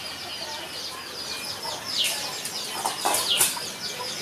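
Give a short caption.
Birds chirping.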